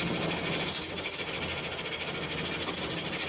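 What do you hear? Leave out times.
Electric drill press motor running with a steady hum while a spade bit bores into a wooden block.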